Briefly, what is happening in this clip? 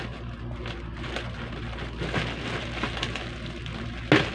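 Bubble-padded plastic courier mailer being cut open with scissors and pulled apart: steady crinkling and crackling of plastic with scattered sharp clicks.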